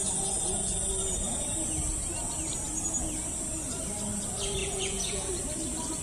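Pond-side outdoor ambience: a steady high insect drone with a few bird chirps about four and a half seconds in, over faint distant voices.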